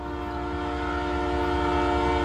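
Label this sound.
train horn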